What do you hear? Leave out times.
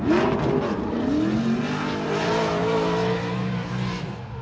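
Ford Mustang drift car sliding sideways, its engine revving up and down while the rear tyres screech and smoke. The sound changes abruptly a few times as short shots are cut together.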